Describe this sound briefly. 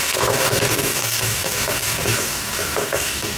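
Ground pork sizzling in a frying pan as a wooden spatula stirs and scrapes it. A steady frying hiss runs throughout, with frequent short scrapes and clicks of the spatula against the pan.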